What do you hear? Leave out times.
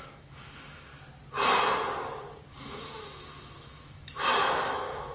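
A man breathing hard from exertion during bodyweight exercise.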